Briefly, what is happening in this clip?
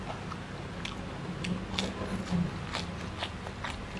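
A man chewing raw beef and fresh vegetables.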